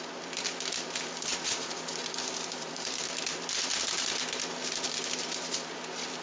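Paper packets of Equal sweetener being shaken and opened: quick crinkly clicking in two bursts, one about half a second in and a longer one around three and a half to five and a half seconds in.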